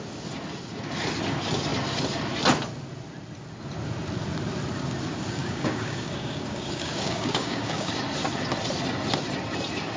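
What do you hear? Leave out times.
Fried rice sizzling in a wok while a metal ladle and spatula scrape and toss it, with sharp clanks of metal striking the wok now and then.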